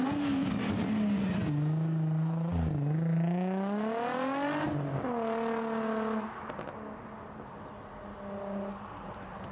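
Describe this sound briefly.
A modified car's engine accelerating away, its pitch climbing and dropping several times as it revs.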